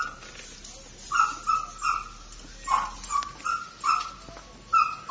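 A dog barking repeatedly: a dozen or so short barks at irregular intervals.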